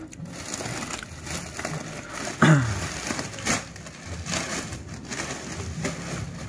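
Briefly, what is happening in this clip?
A cardboard box and its packaging being opened and handled: irregular rustling, crinkling and scraping, with frequent short knocks.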